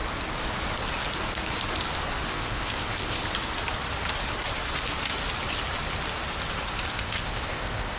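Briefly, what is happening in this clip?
Light, steady patter of falling precipitation in a snow-covered forest, with scattered sharp ticks.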